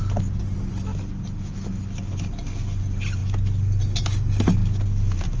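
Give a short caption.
A steady low hum, with a few scattered clicks and knocks as a removed heater blower motor and its plastic squirrel-cage fan are handled.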